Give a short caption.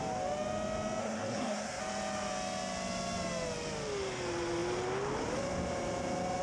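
Electric motors and propellers of a 6-inch FPV racing quadcopter (XNova 2206 2000 kV motors, HQ 6x3x3 props), heard from the camera on the drone: a steady whine whose pitch rises and falls with throttle.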